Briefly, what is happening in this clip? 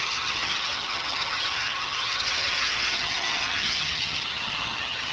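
HO-scale model train running along the track, heard from a camera riding on it: a steady rattling hiss of small metal wheels on the rails.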